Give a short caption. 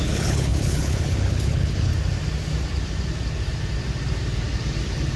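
Steady low outdoor rumble, with no distinct events.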